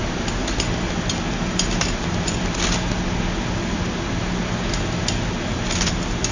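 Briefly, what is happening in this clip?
A parrotlet bathing in a plastic water dish.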